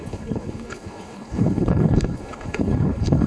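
Hoofbeats of a horse trotting on a soft sand arena surface, heard as dull, muffled thuds that grow louder about one and a half seconds in.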